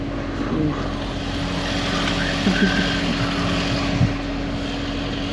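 Ford Super Duty pickup's engine running, heard from inside the cab as a steady low hum, with a few light knocks about three and four seconds in.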